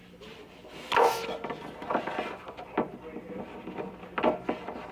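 A series of sharp knocks and clicks from objects being handled and set down on a hard surface, the loudest about a second in.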